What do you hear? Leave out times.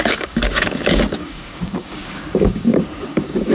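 Plastic lure packet being handled and a soft-plastic lure being rigged on a hook: irregular crinkling, clicks and small rattles, with a few dull knocks.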